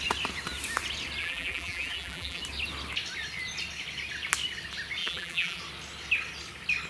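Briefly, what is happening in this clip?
Small birds chirping and singing, many short calls and trills overlapping.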